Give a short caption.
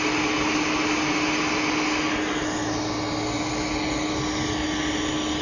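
A small electric motor running steadily, a whirring rush of air with a constant hum.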